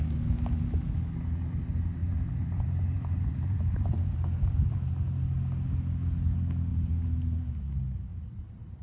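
Diesel truck engine idling steadily, a low even rumble at constant pitch that drops away about eight seconds in.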